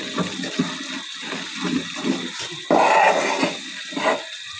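Whole-wheat flour frying in oil in a metal pan, the thick paste bubbling while a metal spoon stirs and scrapes it, with one louder scrape about three seconds in.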